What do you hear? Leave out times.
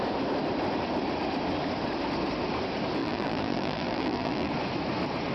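Freight cars of a long BNSF train rolling past close by, with a steady rumble and rattle of steel wheels on the rails.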